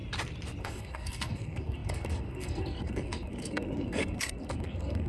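Plastic magnetic building tiles clicking and clacking as a stack of them is handled, with irregular light taps throughout, over a low steady rumble.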